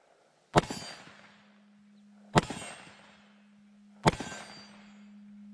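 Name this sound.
revolver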